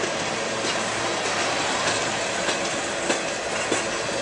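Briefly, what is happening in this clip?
Freight cars rolling past close by, steel wheels on rail making a steady rumble with clickety-clack over the rail joints and a few sharp clicks.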